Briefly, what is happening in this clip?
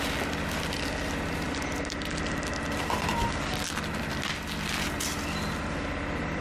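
Bubble wrap and cardboard packaging being handled and pulled open, crinkling and crackling in scattered bursts.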